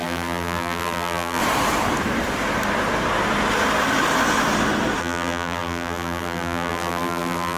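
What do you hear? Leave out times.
Road traffic: vehicles driving past.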